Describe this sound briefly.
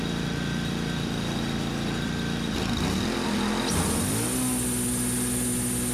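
Wood-Mizer LT35 sawmill engine idling steadily.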